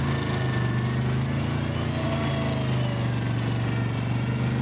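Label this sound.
ATV engine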